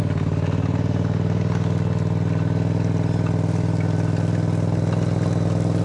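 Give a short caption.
Heavy paving equipment's diesel engine running steadily at constant speed while millings are laid.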